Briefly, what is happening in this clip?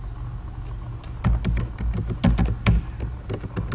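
Computer keyboard keystrokes as a password is typed.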